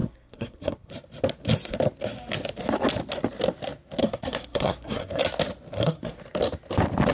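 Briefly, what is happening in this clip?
Stiff clear plastic packaging of an action figure being cut, torn and pulled open by hand: crinkling and crackling with many sharp snaps.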